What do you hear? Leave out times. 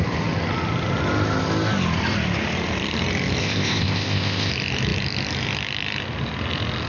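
Motorcycle and car engines running in a slow-moving road procession.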